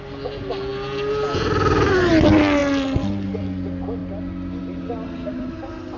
Silverstone Circuit, Towcester, UK - british motorcycle grand prix ... 2021
moto two free practice one ... maggotts ... dpa 4060s to MixPre3 ...